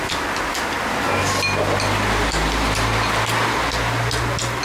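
Chopsticks clicking and tapping against porcelain rice bowls and plates while eating, a scattering of small sharp clicks. A low steady hum swells up about a second in and fades again near the end.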